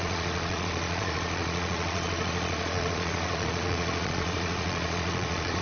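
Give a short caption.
Gasoline engine of a mobile car-scrap baler running steadily, driving its hydraulics as the grab arm loads a car body.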